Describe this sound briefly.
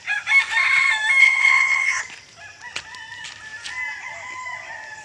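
Rooster crowing.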